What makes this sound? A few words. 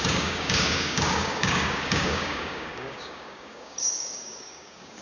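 basketball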